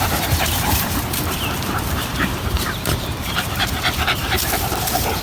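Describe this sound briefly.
A small shaggy dog panting, faint, with scattered small clicks through it.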